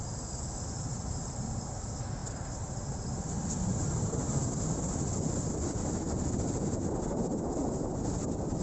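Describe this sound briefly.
Wind rushing over the microphone and road noise from a motorcycle riding in city traffic.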